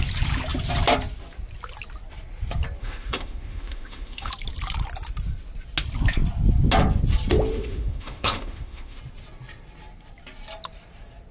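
Water splashing and dripping around a large aluminium basin as a caught catfish is handled in it, with a few sharp knocks against the basin. It grows quieter near the end.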